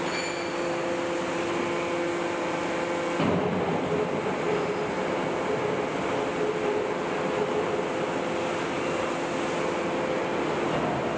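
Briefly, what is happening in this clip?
Heavy industrial machinery running steadily.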